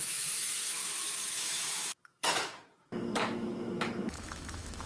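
Kitchen faucet opened and running water for about two seconds, then cut off abruptly. A sharp clink and a short metallic ringing follow, then a click from the electric stove's control knob being turned and a low steady hum.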